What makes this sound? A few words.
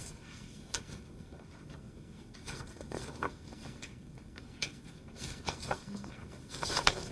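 rustling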